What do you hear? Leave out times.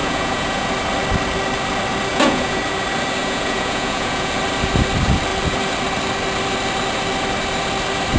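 MTS suction excavator's engine and hydraulic system running steadily as the remote-controlled hydraulic power arm swings out: a continuous hum with several held tones.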